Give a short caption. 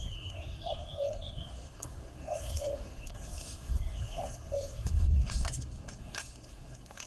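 Birds calling in open countryside.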